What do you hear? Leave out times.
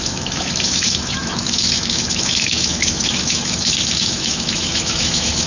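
Water from a garden hose splashing and dripping off a motorcycle chain and sprocket as it is rinsed clean after scrubbing.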